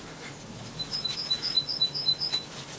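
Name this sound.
bird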